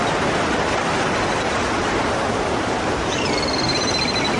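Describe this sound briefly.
Steady rushing underwater water noise with faint high dolphin whistles.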